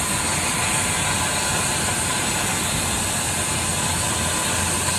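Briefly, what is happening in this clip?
Takei 501A kerosene pressure burner hissing steadily while it is being lit, its pressurised fuel burning as it warms up.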